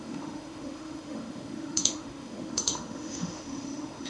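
Two faint computer mouse clicks about a second apart, each a quick press-and-release pair, over a low steady background hum.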